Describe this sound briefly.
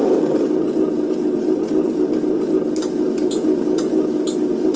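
Simulated engine sound from a G.T.POWER RC sound and light module, played through its small loudspeaker.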